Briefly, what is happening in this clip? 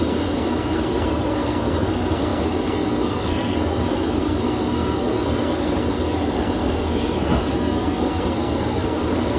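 Steady drone and hiss of an animal-care incubator running, used for warming, humidifying and oxygen therapy.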